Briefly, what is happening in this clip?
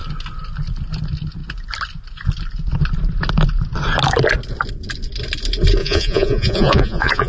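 Water sound picked up by an underwater camera: a steady low rumble.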